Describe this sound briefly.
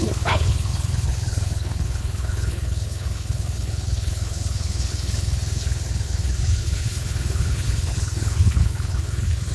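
Tractor engine running steadily, driving an HTP sprayer pump, under the hiss of a spray gun misting crops.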